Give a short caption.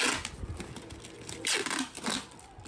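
Brown packing tape being ripped off its roll in several short pulls.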